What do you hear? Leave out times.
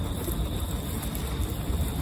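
Guinea pigs munching fresh grass and straw.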